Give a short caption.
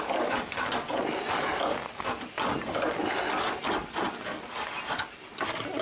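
Pull knife shaving a pallet-wood paddle shaft by hand: a run of irregular scraping strokes with sharp clicks as the blade bites and lifts off the wood.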